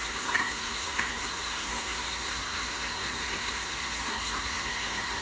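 KitchenAid stand mixer running steadily, its wire whip beating cake batter in a glass bowl, with a thin steady whine. Three short clicks come in the first second and a half.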